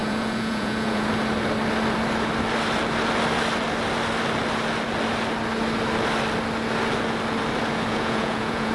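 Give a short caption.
Electric motor and propeller of a Beta 1400 RC flying wing, recorded by its onboard camera, running at a steady cruise with a constant buzz under loud rushing airflow noise.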